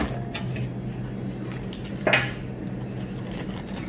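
Baking paper rustling as it is peeled off a freshly baked sponge cake, with a few light flicks and one louder crinkle about two seconds in, over a steady low hum.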